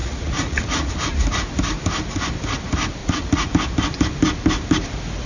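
Graphite pencil scratching across paper in quick, short repeated strokes, several a second: hatching fur texture on a drawing.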